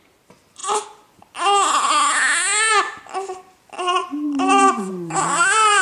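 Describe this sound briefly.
Young infant fussing with squeaky, high-pitched cries that rise and fall in pitch, in three long runs with short squeaks between them.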